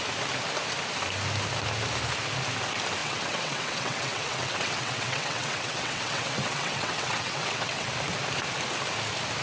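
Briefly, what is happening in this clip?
Heavy rain falling steadily on leafy vegetation.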